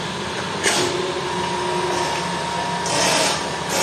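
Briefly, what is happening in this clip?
Hitachi crawler excavator's diesel engine running steadily under hydraulic load as the bucket works wet sand in the river, with water splashing.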